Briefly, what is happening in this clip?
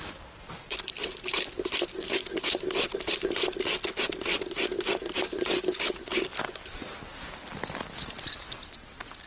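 Dry twigs and bark crackling and rustling as they are handled, broken and laid for a fire.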